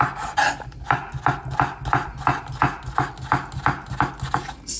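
Chef's knife slicing a cucumber on a bamboo cutting board, the blade knocking on the board in a steady rhythm of about three cuts a second.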